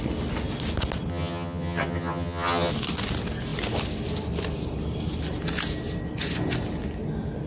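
Footsteps along a carpeted hallway over a steady low rumble, with two sharp clicks close together about a second in. Later come brief rustles as a paper key-card folder is handled.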